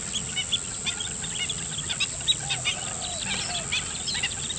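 A flock of black-winged stilts calling: many short, high, sharp notes overlapping in quick succession, over a steady high hiss. The sound cuts off abruptly just before the end.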